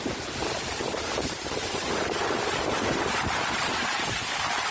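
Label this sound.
rain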